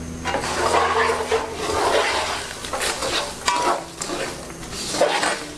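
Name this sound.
stirring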